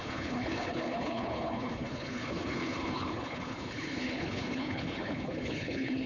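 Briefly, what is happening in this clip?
Flixtrain passenger train passing close by at speed, its wheels running over the rails.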